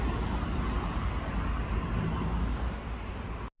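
Steady road traffic noise, mostly a low rumble of passing vehicles, that breaks off abruptly near the end.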